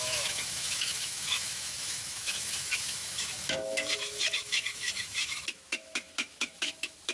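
Food sizzling in a hot pan, then a metal spatula striking and scraping a steel wok as noodles are stir-fried, the wok ringing. Over the last couple of seconds the strikes fall into a quick, regular rhythm of about four a second.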